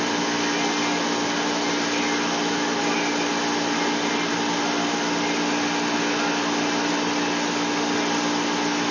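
Compressed-air paint spray gun hissing steadily as it lays a first coat of paint, with a steady hum underneath.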